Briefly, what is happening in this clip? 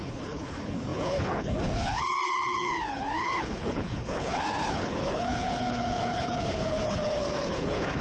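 Brushless motors of a 5-inch FPV racing quadcopter (LD Power 2305 2750KV motors on DalProp Cyclone 5050 props) whining as they rev. The pitch swoops up and down with every throttle change, over a steady rush of prop wash and air noise on the onboard camera's microphone.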